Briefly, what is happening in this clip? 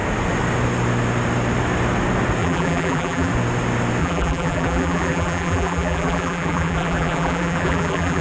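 Light aircraft in flight: a steady loud rush of airflow with the drone of its piston engine underneath, the engine's tone shifting slightly a few times.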